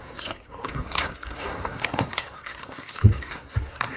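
Huskies playing up close: quick scuffling, sniffing and mouthing sounds of dogs nosing and play-biting, with a low thump a little over three seconds in.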